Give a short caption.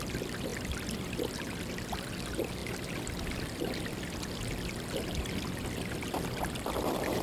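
Water lapping and trickling in a drinking trough as desert bighorn sheep drink.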